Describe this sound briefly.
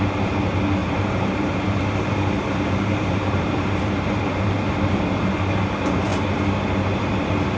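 A 6R82 horizontal milling machine running steadily, its motor and gear-driven spindle giving a low hum with a whine from the gearing.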